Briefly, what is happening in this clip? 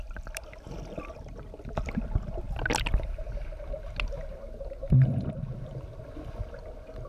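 Muffled underwater sound picked up by a camera submerged in a flooded quarry: water gurgling and rumbling against the housing, with several louder rushes.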